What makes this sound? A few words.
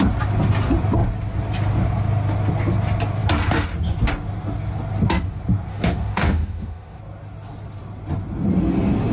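van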